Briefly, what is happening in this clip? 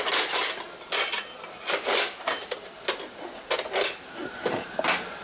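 Kitchen clatter of dishes and utensils: a loud, irregular run of about a dozen sharp knocks and clinks, some ringing briefly.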